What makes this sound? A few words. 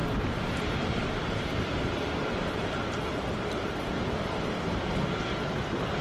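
jet airliner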